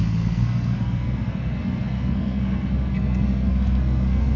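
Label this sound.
vehicle engine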